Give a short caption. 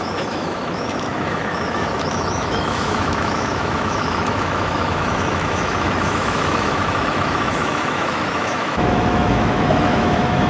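City street traffic with buses: a steady rumble of engines and road noise.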